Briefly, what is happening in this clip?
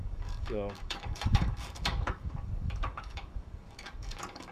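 Socket ratchet wrench with an extension clicking rapidly in short runs as it backs off a half-inch nut holding a sacrificial anode on an outboard's lower unit.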